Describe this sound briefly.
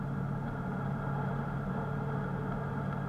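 Car engine and road noise from a car driving along, heard from inside: a steady drone whose low hum fades and returns.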